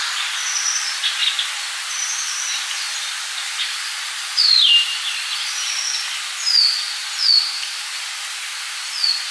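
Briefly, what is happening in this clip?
Steady hiss of light spring rain with birds calling here and there.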